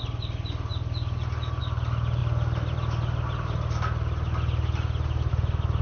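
A flock of three-day-old Muscovy ducklings peeping continuously, many short, high, falling cheeps overlapping, over a steady low hum.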